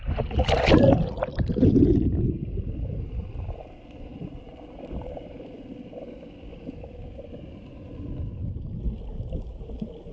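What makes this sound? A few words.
water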